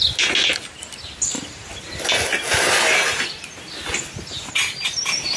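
Birds chirping faintly in the background, with a few light knocks near the start and a short rustle about halfway through.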